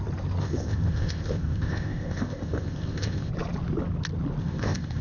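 Spinning reel being worked during a cast and retrieve, giving several sharp clicks, the clearest about a second in and again about four seconds in, over a low steady hum.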